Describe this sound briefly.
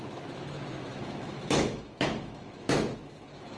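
Sharp knocks on freshly laid ceramic floor tiles as the tiler taps them down to bed them.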